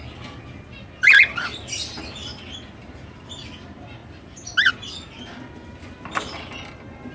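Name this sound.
cockatiel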